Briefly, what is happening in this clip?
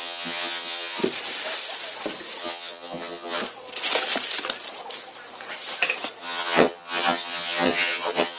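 Packaging of a boxed bar stool being pulled open and handled: continuous crinkling and rustling with scattered small clicks, coming in swells.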